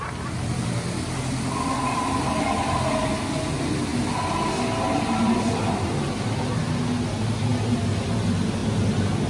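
Steady rushing noise with faint drifting tones: the ambience of a dark theme-park ride.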